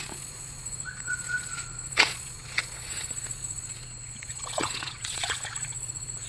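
A hooked snakehead thrashing on a set pole line: several sharp splashes and knocks in the water, the loudest a little over one and a half seconds in, over a steady high chirring of night insects. A brief thin whistle sounds about half a second in.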